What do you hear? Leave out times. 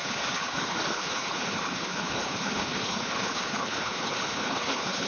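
Eurocopter EC-135's twin turbine engines whining and main rotor turning while the helicopter runs on the ground on its skids.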